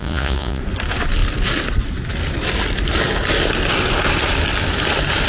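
Plastic bag of dry cat food crinkling and rustling as it is handled, with many small clicks and one sharper knock about two seconds in.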